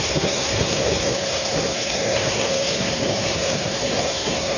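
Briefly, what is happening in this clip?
Steady jet turbine noise with a constant high whine and a lower hum that stay level throughout, under irregular low rumbling.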